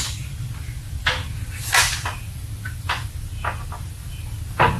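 A handful of light clicks and knocks, about six, the loudest about two seconds in, from fan shroud parts being handled and set against the radiator during a test fit, over a faint low hum.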